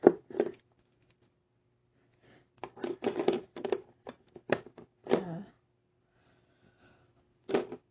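Lego wheel arch pieces being pressed onto a plastic Lego car chassis: quick clicks and taps of plastic on plastic, in four short clusters with quiet gaps between.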